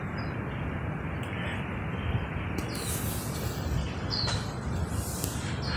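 Steady outdoor background noise, with a few short, falling bird chirps in the second half.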